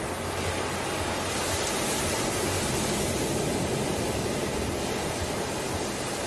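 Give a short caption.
Ocean surf breaking on a sandy beach: a continuous wash of waves and foam running up the sand.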